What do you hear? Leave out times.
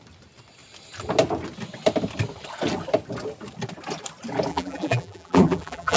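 Small outboard boat motor being started cold for its warm-up: some handling noises.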